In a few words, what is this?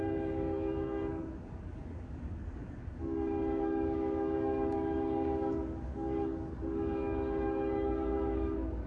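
train horn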